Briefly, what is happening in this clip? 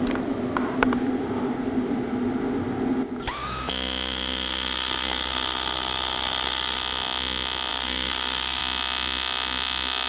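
AC TIG welding arc on aluminum plate.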